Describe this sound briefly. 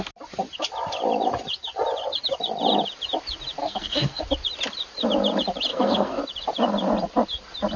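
Domestic chickens clucking and calling.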